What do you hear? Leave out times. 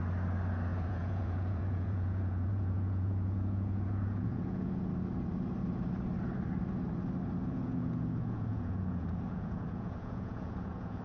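Exhaust drone of a 1990 Chevrolet K1500's 5.7 L 350 V8, heard from inside the cab while the truck drives, through a new exhaust with a dual-in/dual-out muffler and no catalytic converter. The note holds steady.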